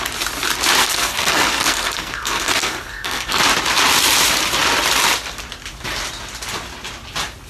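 Thin plastic sleeve crinkling and rustling as it is pulled off a rifle, a dense crackle that dies down about five seconds in. A few faint knocks follow.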